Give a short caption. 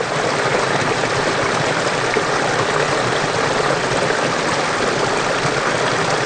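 Steady rush of running water, like a small stream.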